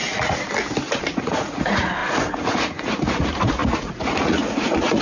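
Cardboard box and paper packing being handled during unboxing: irregular rustling with scattered light knocks, and a few duller thumps in the second half.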